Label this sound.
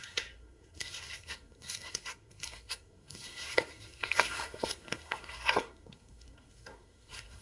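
slime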